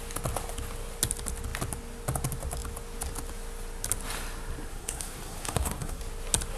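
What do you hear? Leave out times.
Typing on a computer keyboard: irregular runs of keystrokes with short pauses, over a faint steady electrical hum.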